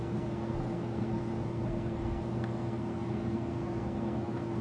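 York Diamond 80 gas furnace running its blower in cooling mode: a steady hum with a few held tones, a harmonic resonance humming and buzzing from the cabinet.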